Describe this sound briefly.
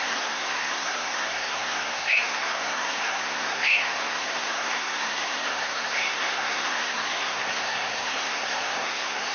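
Steady rush of a stream.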